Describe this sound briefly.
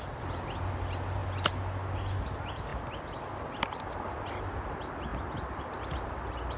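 Birds calling with many short, quick chirps over a low steady rumble.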